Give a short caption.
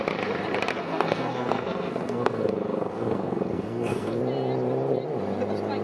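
Rally cars on a gravel forest stage, the engines revving up and down through gear changes as they approach and pass, with occasional sharp cracks.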